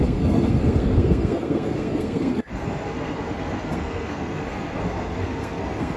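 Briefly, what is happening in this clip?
Passenger train running on the rails, heard from aboard a third-class carriage.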